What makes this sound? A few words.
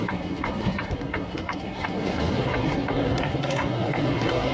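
turn signal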